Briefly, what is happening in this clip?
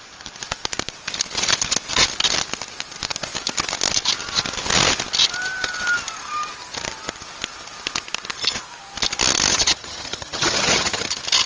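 Scratchy rubbing and rustling with scattered small clicks and knocks: a rag wiping a steel slide rod from a DeWalt DW733 thickness planer clean, and the rod and planer parts being handled.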